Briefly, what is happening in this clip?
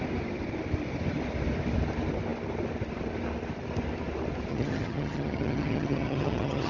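Steady rumble of a road vehicle travelling along a mountain road, heard from inside, with wind noise over it.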